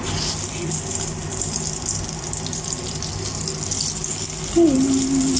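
Egg-and-flour-battered vegetable pieces dropped into hot oil in a frying pan, the oil sizzling and hissing. The sizzle rises sharply a moment in. Near the end, a short pitched sound falling slightly in pitch is briefly the loudest thing.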